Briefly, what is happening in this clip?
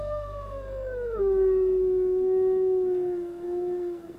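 Indian wolf howling: one long howl that rises quickly, holds.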